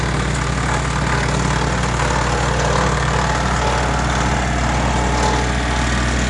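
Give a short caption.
Wood chipper's engine running steadily, with an even, unbroken drone.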